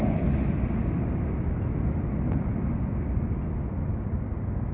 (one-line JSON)
{"title": "Fourth St, Berkeley, CA, USA - Industrial District, Cars Passing", "date": "2014-08-10 11:33:00", "latitude": "37.87", "longitude": "-122.30", "altitude": "4", "timezone": "America/Los_Angeles"}